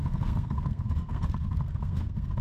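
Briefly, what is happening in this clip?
Bicycle riding over a wooden boardwalk: steady tyre noise with frequent irregular clicks and rattles.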